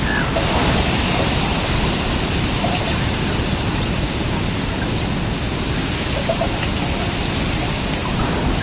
workum: lieuwe klazes leane - the city, the country & me: canal drain
canal drain, wind-blown reed, young coots and other birds
the city, the country & me: june 22, 2015